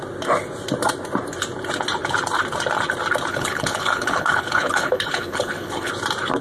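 A utensil beating wet batter ingredients in a bowl, clicking and tapping against the bowl's side in quick, irregular strokes, with one sharper knock against the bowl near the end.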